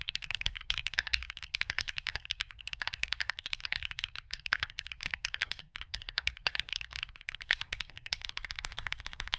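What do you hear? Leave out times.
Continuous typing on a Keychron Q2 aluminium-case 65% mechanical keyboard with lubed and filmed Gateron Ink Black v2 linear switches, PBT keycaps and relubed spacebar stabilizers: rapid keystrokes with a clacky sound.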